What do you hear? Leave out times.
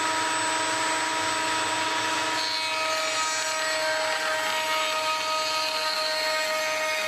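Table-mounted router running with a steady high whine as timber is fed past an Amana Tool A.G.E. Roman ogee stile-and-rail bit, the cutting noise changing from one piece to the next.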